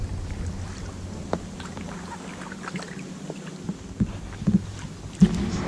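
Inflatable kayak being paddled in calm water: paddle blades dipping and dripping, with a few short sharp clicks and knocks over a low steady rumble.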